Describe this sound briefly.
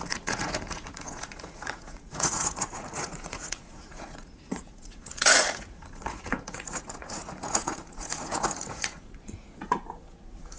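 Dishes and cutlery clattering and clinking as they are handled, in irregular bursts.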